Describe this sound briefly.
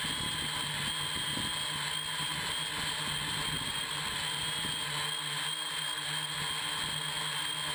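Hexacopter's brushless electric motors and propellers running steadily in flight, heard from on board the frame: a high, slightly wavering whine over a low hum.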